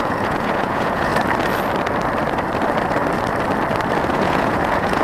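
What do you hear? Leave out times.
Trek 4900 mountain bike rolling along a gravel road: a steady rushing, crunching noise of the tyres on gravel and air moving past the camera, with a few sharp knocks as the bike jolts over stones.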